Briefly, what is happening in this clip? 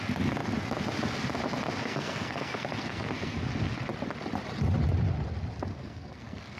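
Fireworks display.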